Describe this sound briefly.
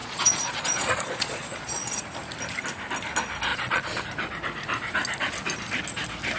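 A dog panting in quick, rhythmic breaths.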